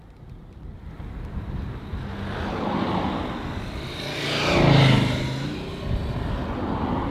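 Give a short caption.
A car driving past on a narrow road.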